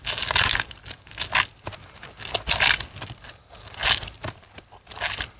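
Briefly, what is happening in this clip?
Hands squeezing and crumbling soaked, mushy bar soap over a tub of soapy water: wet squelching crunches as the soft soap breaks into flakes.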